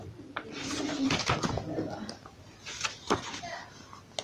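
Pages of a glossy album photobook being handled and turned by hand: paper rustling, with a handful of sharp taps and clicks.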